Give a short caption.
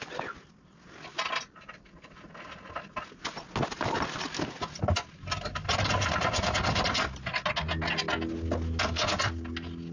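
Hand tools and steel bolts clinking and scraping against metal while a front bumper is bolted onto a UTV's frame. The sounds are short and irregular.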